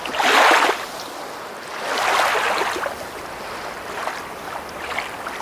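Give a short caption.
Ocean surf washing on a beach.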